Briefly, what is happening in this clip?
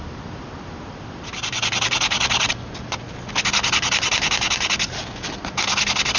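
Old finish being stripped from a small wooden awl handle.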